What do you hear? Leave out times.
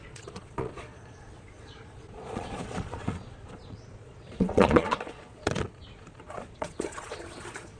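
Raw whole chickens being scrubbed with salt and rinsed in a metal basin: wet rubbing and knocks against the basin, with two spells of water pouring in.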